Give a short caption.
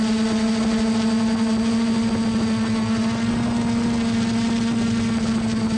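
Multirotor drone's electric motors and propellers humming steadily, heard from the drone's onboard camera: one strong low tone with overtones, at a nearly constant pitch.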